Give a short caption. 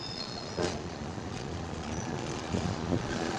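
Raml trams running on the track.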